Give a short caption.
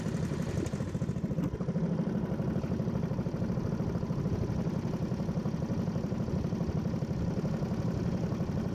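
Go-kart engine running steadily while the kart laps the track, heard from the driver's seat.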